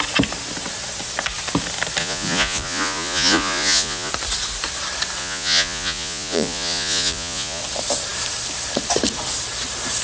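Paper clock face being laid onto a plywood panel and pressed flat by hand: irregular light taps, clicks and paper rustles over a steady low hum.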